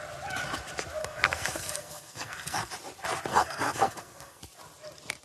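Rabbit-hunting hounds baying on the chase, faint and in short broken cries, a sign that they are still on the rabbit's trail.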